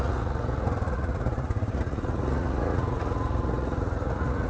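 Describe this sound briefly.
ATV engine running steadily as the four-wheeler is ridden along a dirt trail.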